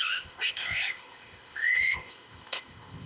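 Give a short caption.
Young green parakeets giving short, squeaky, wavering whistled calls again and again.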